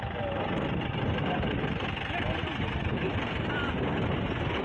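Men's voices calling out over a steady, dense outdoor rumble of noise while a team of workers hauls on a rope.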